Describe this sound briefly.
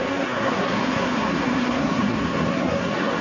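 Cummins L10 inline-six diesel of a Champion 740A motor grader running steadily while the machine works its blade.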